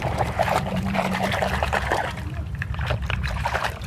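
A hand splashing and swishing muddy water in a bucket while scrubbing a toy saw clean, the splashes thinning out after about two and a half seconds.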